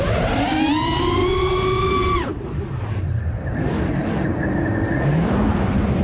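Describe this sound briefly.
Brushless motors of a 4S FPV racing quadcopter, heard from its onboard camera, whining in pitch that swoops up and down over and over with the throttle.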